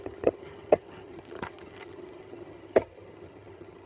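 Scattered clicks from a computer keyboard and mouse, about half a dozen in the first three seconds, over a steady hum.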